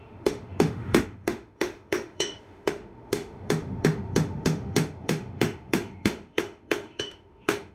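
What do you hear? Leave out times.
Hand hammer striking a red-hot steel knife blade on an anvil, each blow ringing. A few spaced blows.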